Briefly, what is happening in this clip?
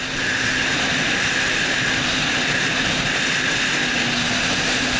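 Yamaha FX SHO WaveRunner running at speed, its engine and jet drive a steady drone under the rush of wind and water.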